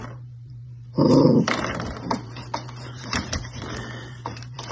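Golden retriever puppy giving one short, loud bark about a second in while playing with a coil-spring doorstop, followed by light knocks and clicks.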